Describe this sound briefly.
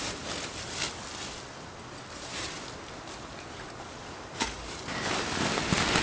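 Rustling and shuffling in dry fallen leaves while camping gear is handled.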